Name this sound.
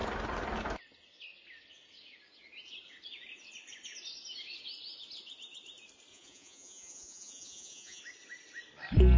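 small engine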